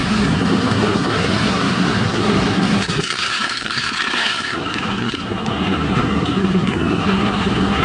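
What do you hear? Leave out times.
Vehicle driving on a wet road: steady engine and road noise with wind rushing over the microphone.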